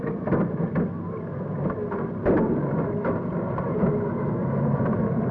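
Military vehicle engines running steadily with a noisy rumble, with several sharp knocks or cracks over the top.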